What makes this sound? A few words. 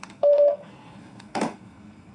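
radio beep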